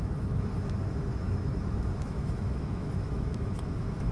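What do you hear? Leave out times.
Steady low rumble of engine and airflow noise inside the cabin of an Airbus A220-300 on final approach, its Pratt & Whitney PW1500G geared turbofans running, with a faint steady high whine above it.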